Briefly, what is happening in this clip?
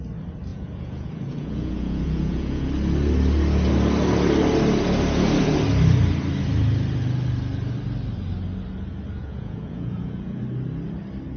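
A motor vehicle passing by.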